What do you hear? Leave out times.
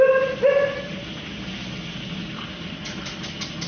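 Husky giving three short, high yelping calls in quick succession.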